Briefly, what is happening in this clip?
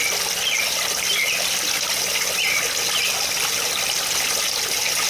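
Garden water fountain trickling steadily.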